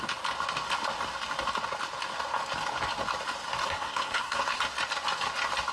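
Hand-cranked toy ice cream maker turning steadily: ice cubes rattle and clatter in the plastic bowl around the spinning aluminum cake pan, a continuous dense run of small clicks.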